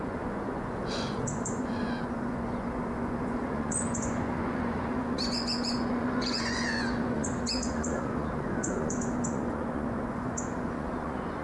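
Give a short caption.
Small birds chirping in short, repeated high calls.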